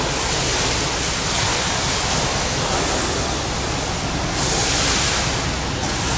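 Water splashing and churning from a swimmer's front-crawl strokes in a pool, a steady rush with a louder stretch about five seconds in.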